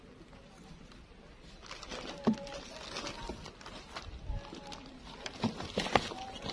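Rustling and crackling with scattered sharp clicks and knocks, starting about one and a half seconds in: handling noise from someone moving about in dry grass and setting up fishing gear close to the microphone.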